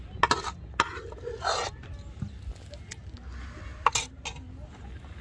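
Steel serving ladle scraping and clinking against a metal wok as thick curry is scooped out and served, a few short scrapes about a second apart and one more near the end.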